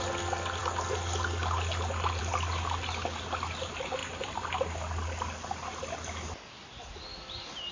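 A small garden stream trickling and splashing over stones. About six and a half seconds in it cuts off abruptly, leaving a quieter background with a few bird chirps.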